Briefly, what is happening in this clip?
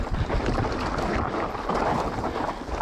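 Mountain bike descending a rough dirt and stone trail at speed: tyres rolling over loose ground with a steady rush and rumble, and the bike clattering over bumps in many short knocks. Wind buffets the helmet-mounted microphone.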